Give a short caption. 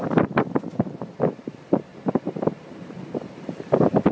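Wind buffeting the microphone in gusts.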